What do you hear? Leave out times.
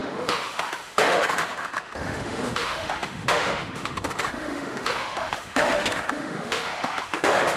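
Skateboard wheels rolling over stone paving, with repeated sharp clacks of the board: pops, landings, and the board slapping down on the stone and stairs when the skater bails.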